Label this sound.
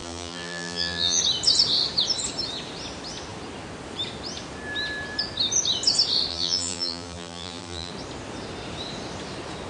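bird, waterfall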